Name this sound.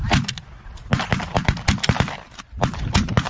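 shotgun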